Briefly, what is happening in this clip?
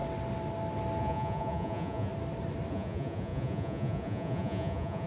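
Goods train of covered wagons rolling through the station: a steady rumble of wheels on rail, with a few sharp clacks and a steady high-pitched squeal running through it.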